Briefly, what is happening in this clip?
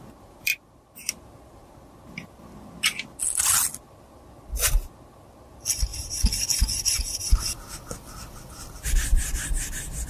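Close-up handling sounds: a run of separate sharp clicks and taps.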